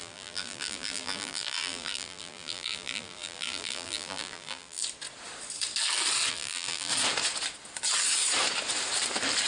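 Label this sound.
ratchet wrench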